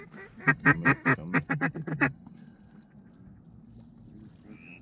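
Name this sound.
duck call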